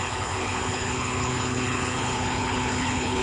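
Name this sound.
factory machinery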